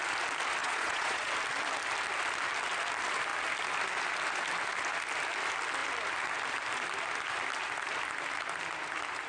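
A large audience applauding: dense, steady clapping that begins to thin slightly near the end.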